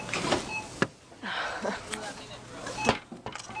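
Claw machine after a win: two sharp knocks, about a second in and about three seconds in, with a brief whirring rustle between them, over the machine's steady low hum.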